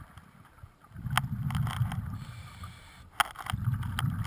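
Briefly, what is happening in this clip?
Scuba diver breathing through a regulator.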